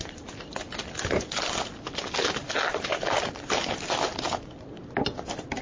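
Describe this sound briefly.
Plastic packaging crinkling and rustling as glass mason jars are unwrapped by hand, with scattered sharp knocks throughout.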